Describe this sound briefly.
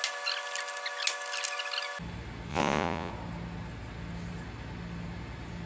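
Metal tools and heavy engine parts clinking and tapping as a MAN D2866 truck diesel is taken apart, over a steady hum.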